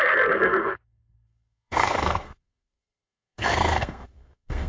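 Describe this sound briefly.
Horse neighing.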